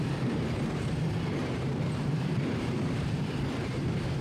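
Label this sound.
freight train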